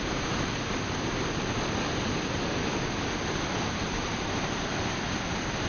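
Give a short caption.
Floodwater of a swollen creek rushing.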